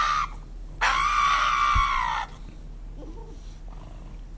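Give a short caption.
Pug screaming while its nails are clipped.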